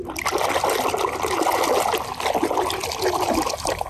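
Water sloshing and splashing in a bucket as a hand swishes a muddy toy auto rickshaw through it to wash it. The sound starts just after the beginning and stops near the end.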